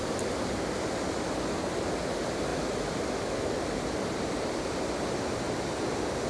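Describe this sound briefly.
Creek water rushing over a low weir: a steady rush of whitewater.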